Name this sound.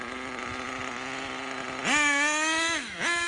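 RC nitro engine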